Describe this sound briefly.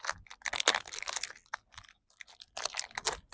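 Thin plastic wrapper crinkling and crackling in irregular sharp bursts as a clay bar is peeled out of its packaging.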